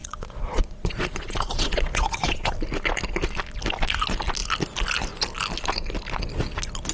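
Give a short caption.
Close-miked mouth sounds of someone eating squid ink pasta with shrimp: wet chewing with many small crisp clicks and smacks, irregular throughout.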